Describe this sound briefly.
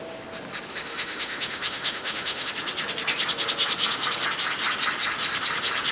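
Small stiff flat paintbrush dry-brushing paint onto a painted surface with a scrubbing, circular action.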